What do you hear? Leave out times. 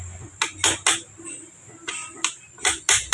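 Irregular sharp metallic clicks and clacks as the shift rails, selector forks and a steel pipe tool are handled on an open Mitsubishi Triton manual gearbox.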